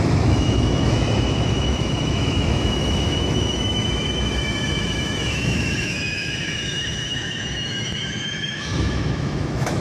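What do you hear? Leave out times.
R32 New York City subway train pulling in.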